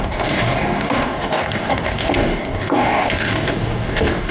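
Hard plastic engine-bay parts around a Ford Escape's battery being worked loose by hand: scraping and rubbing with four sharp clicks about a second apart as a plastic piece is pried and slid up past its retainers.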